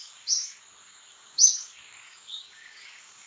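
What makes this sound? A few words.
bird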